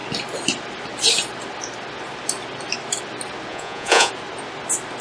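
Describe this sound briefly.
Small clicks and taps from handling graphics card parts and small tools during reassembly, scattered irregularly.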